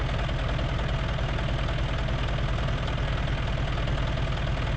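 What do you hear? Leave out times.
Farm tractor's diesel engine running steadily at a constant speed, with a laser land-leveller hitched behind.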